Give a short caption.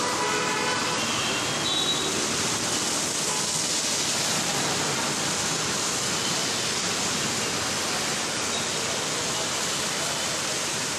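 Steady rushing hiss of water from rain and vehicle tyres splashing through a flooded street, with motor traffic running underneath.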